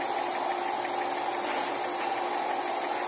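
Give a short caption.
Facial tissue production line machinery running: a steady mechanical hum under a fast, even clatter and a high hiss.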